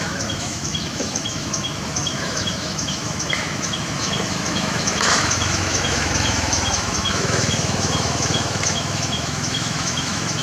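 Outdoor background noise with a small high chirp repeated evenly, about two or three times a second, over a low steady rumble. There is one sharp click about five seconds in.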